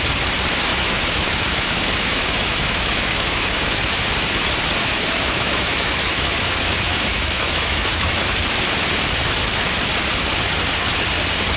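A rebuilt 1400-cubic-inch Maybach V-12 tank engine on a test stand, running at one steady speed: a loud, even rushing noise with a low hum beneath it.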